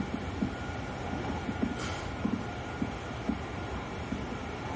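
Kintetsu electric commuter train running along the track, heard inside the passenger car: a steady rumble of wheels on rail with short, irregular knocks from the rail joints.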